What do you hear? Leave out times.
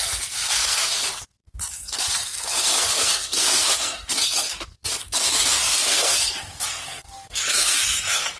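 Dry bird seed mix of millet and sunflower seeds pouring into a bowl and being stirred by hand, with plastic rustling: a run of rustling and pattering noise that stops and starts in short bursts.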